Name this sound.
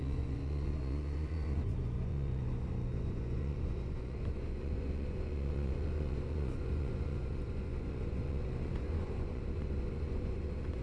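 motorcycle engine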